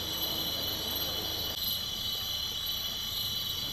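Steady, shrill chorus of night insects, with a low rumble underneath.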